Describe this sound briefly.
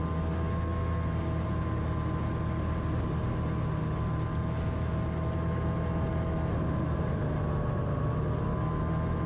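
1978 John Deere Liquifire snowmobile's two-stroke engine running steadily at trail speed.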